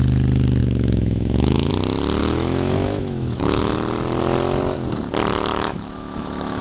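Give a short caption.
2013 Moto Guzzi V7 Racer's air-cooled V-twin.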